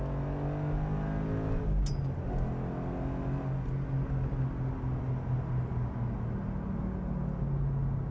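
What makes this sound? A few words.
car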